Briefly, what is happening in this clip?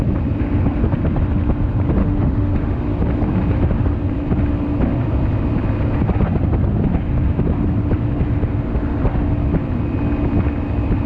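Quicksilver MX ultralight's engine running steadily in level flight, with wind rushing over the microphone.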